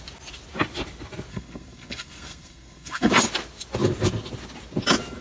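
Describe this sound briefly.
Clamp being fastened to a thin wooden board on a workbench: scattered clicks and knocks of the clamp and the wood being handled.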